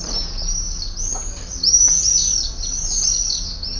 Via Leone Amici, Serra De Conti AN, Italia - alley ambience
alley ambience, traffic from the distance, woman cleaning the road, very close swallow and a "ape piaggio" getting close.
(Binaural: Dpa4060 into Shure FP24 into Sony PCM-D100)
Serra De Conti AN, Italy, 26 May 2018